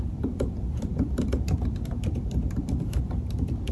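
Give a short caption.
Typing on a computer keyboard: an irregular run of soft key clicks, with a few louder taps, over a steady low room hum.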